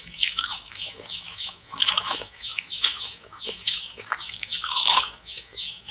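Baby macaque chewing and biting on a piece of peeled banana: faint, irregular chewing clicks, loudest about five seconds in.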